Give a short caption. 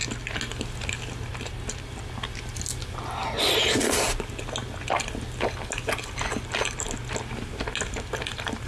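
Close-miked chewing of cheese tteokbokki (spicy rice cakes in sauce), with many small mouth clicks and a metal spoon clinking on a glass bowl.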